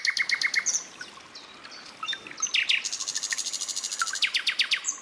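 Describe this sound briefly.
Common nightingale singing: a string of varied phrases, each a fast run of repeated notes or trills, with short pauses between phrases.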